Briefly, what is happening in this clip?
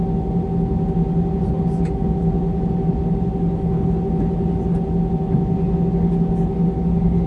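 Steady cabin drone of an Airbus A320-214 standing still on the ground with its engines at idle: an even, low rumble with a few steady hum tones layered over it.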